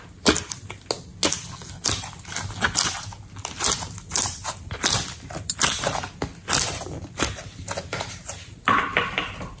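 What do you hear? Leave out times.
Slime being squeezed and pressed by hand, making sharp pops and clicks in quick, irregular succession.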